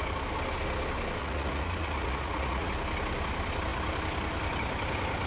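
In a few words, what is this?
truck engine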